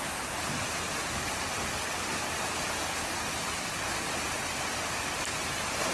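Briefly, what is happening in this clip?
Steady rush of water pouring out of the ends of two water slides and splashing into the splash pool.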